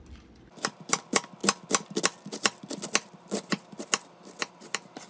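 Chef's knife shredding a head of green cabbage against a cutting board: a quick, even series of crisp chops, about four a second, starting about a second in.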